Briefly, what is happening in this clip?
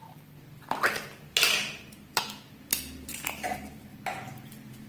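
A plastic slime tub handled and clear slime poked and squeezed with the fingers.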